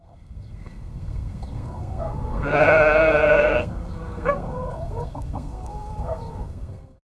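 A sheep bleating: one loud, long bleat of about a second near the middle, over an outdoor background with fainter animal calls. The background fades in at the start and cuts off suddenly near the end.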